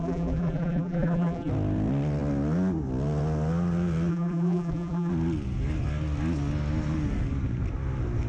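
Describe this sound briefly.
Motocross bike engine heard from on board at race pace, revving up and dropping back again and again as the rider accelerates and shuts off through the track's sections.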